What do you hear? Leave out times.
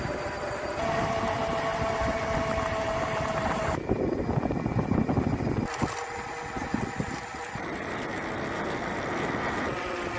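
A 500-watt brushless scooter hub motor on a homemade electric bike whines steadily while riding at speed, over wind and tyre noise on asphalt.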